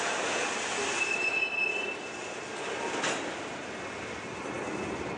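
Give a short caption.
Freight train of autorack cars rolling past, with a steady rumble and clatter of steel wheels on the rails.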